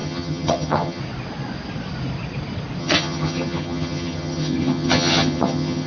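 Sharp knocks from oil palm fruit bunches being lifted on a spiked pole and tossed onto a small truck's bed. There are two quick knocks under a second in, the loudest about three seconds in, and a cluster near the end. A steady high insect drone runs underneath.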